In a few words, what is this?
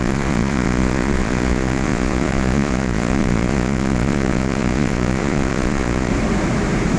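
waterfall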